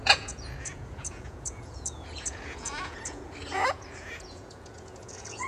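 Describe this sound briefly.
Scarlet macaw giving harsh squawks.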